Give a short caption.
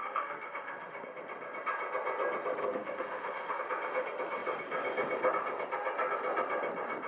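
A high-speed catamaran ferry's engines running as it passes across the water: a steady mechanical drone with a whine of several held tones.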